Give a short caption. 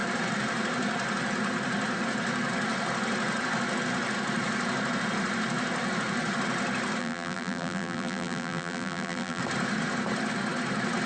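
Four-cylinder steam engine running steadily, driving a generator and water pumps: an even mechanical running sound made of several steady tones.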